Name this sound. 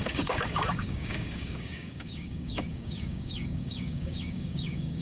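camera handling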